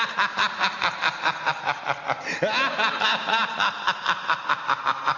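A drawn-out cackling laugh, a steady run of quick ha-ha pulses about four a second, with a few swooping pitch rises and falls.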